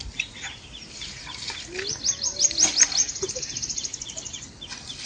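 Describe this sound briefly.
Wild birds calling in short repeated notes.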